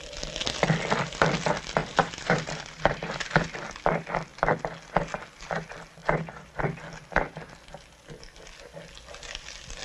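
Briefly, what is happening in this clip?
Wood fire crackling and hissing under a clay pot.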